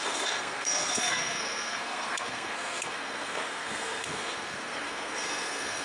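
About five sharp clicks and taps from aluminium pedestal-fan motor housing and plastic fittings being handled and pressed together, over a steady background hiss with a faint high squeak about half a second in.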